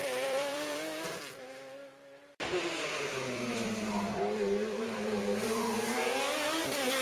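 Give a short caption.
Open sports-prototype race car engines at high revs driving past. The first fades away as it climbs.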